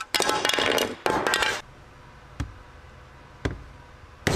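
Workshop handling and tool noises on a bench while the blaster is assembled: two rattling, scraping bursts, then two separate sharp knocks, and a short clatter near the end.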